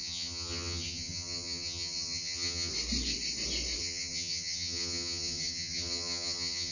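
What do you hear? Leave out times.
Steady high-pitched chorus of cicadas outside. Under it are low rumbles and bumps from a phone camera being carried around.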